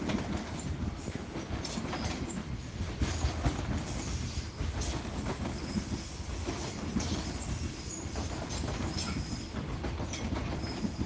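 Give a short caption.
Freight train of container flat wagons rolling past at speed: a steady rumble with repeated wheel clacks over the rail joints.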